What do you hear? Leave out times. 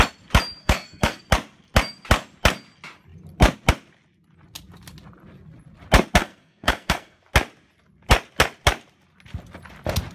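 Rapid handgun fire: several strings of sharp shots, mostly in quick pairs.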